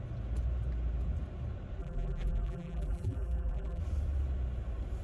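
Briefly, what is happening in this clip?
Chrysler 300C's Hemi V8 and its tyres on a snow-covered road, a steady low rumble heard from inside the car's cabin while driving.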